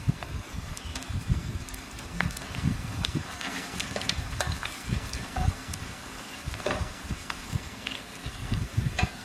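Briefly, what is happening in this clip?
Banana slices frying in a little oil in a nonstick pan, with tongs repeatedly clicking and scraping against the pan as the pieces are turned and lifted.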